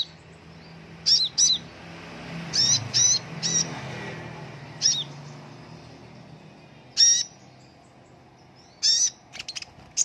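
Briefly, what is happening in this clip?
Male Van Hasselt's sunbird (kolibri ninja) singing.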